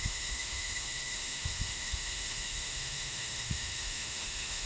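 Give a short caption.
Small electric motors and plastic gearing of a motorised Lego Technic crane truck whirring as the crane boom and winch work, the pitch of the whine stepping as motors switch on and off several times. Gusts of wind rumble on the microphone now and then.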